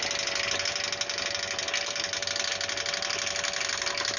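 Deckel FP1 milling machine's table traversing under power feed: a steady, fast, even ticking from the feed gears over a low motor hum.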